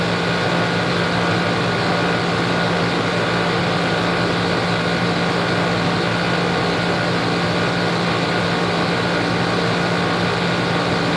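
Steady background hum and hiss of room noise, unchanging throughout, with a low steady drone.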